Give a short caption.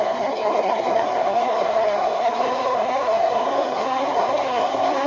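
Induction bolt heater running a heating cycle with a brass rifle case in its coil to anneal the case neck: a steady fan-like whir with a faint whine that slowly rises in pitch.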